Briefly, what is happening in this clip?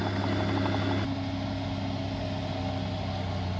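Diesel engine of a heavy earthmoving machine running hard.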